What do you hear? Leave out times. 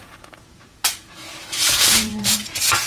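Metal utensil scraping and clicking on a foil-lined baking tray as a freshly baked pizza is cut and slices are lifted: a few sharp taps.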